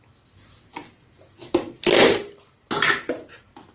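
Plastic sour cream tub being handled and opened: a few short plastic clicks and crackles, the loudest about halfway through.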